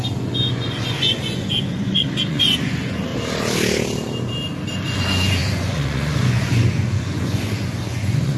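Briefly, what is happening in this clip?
A stream of motorcycles riding past one after another, their engines running at steady cruising speed.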